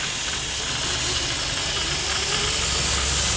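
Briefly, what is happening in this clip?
Bachmann 00 gauge GWR 56xx tank locomotive model running slowly under power with a train of wagons. Its electric motor gives a steady low hum that grows slowly louder, with a faint rising whine as it gathers speed.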